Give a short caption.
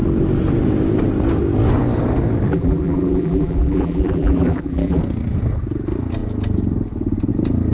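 Small dirt bike's engine running while being ridden, its pitch rising and falling as the throttle opens and closes, with brief let-offs a few times.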